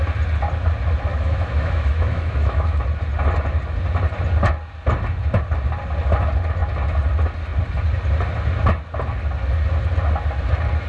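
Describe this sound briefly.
Continuous loud rumble of a Subaru Outback racing over gravel and dirt roads, heard from an onboard camera: engine and tyres on loose gravel over a heavy low rumble, with a few brief dips in level.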